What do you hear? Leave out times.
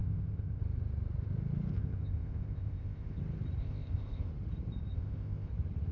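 Motorcycle engine running while riding, over a steady low rumble.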